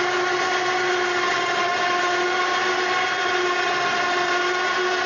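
Electric winch motor of a truck-mounted propane cart rack running with a steady, even-pitched whine as it lowers the rack and cart from the bumper.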